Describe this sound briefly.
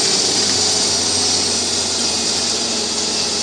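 Jeep engine running and road and wind noise heard from on board the jeep as it drives.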